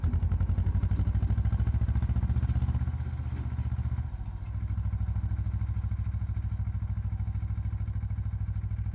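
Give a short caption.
Ursus C-330M tractor's two-cylinder diesel engine running steadily under load while pulling a plough.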